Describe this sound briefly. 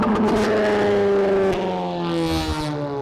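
Car engines revving hard and accelerating as cars pass one after another, each run climbing steeply in pitch and dropping back, repeated many times.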